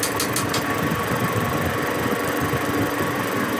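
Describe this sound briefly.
Metal lathe running with a cutting tool facing a spinning steel part: a steady machine hum and cutting noise.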